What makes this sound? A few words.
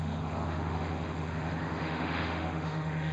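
aircraft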